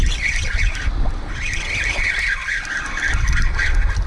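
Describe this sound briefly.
Gusty wind buffeting the microphone, an uneven low rumble that swells and eases.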